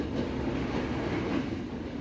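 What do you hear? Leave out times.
Tokyo Metro 05 series electric commuter train running along the track, heard from inside the car: a steady running noise of the wheels on the rails.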